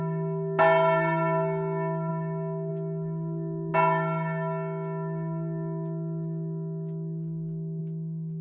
Rue du 13 Août, Tourouvre au Perche, France - Tourouvre au Perche - Église St-Aubin
Tourouvre au Perche (Orne)
Église St-Aubin
Volée cloche 2